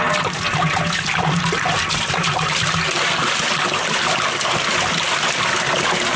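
Water gushing from a hose and a poured stream into a large aluminium cooking pot, splashing steadily on the metal as the pot fills.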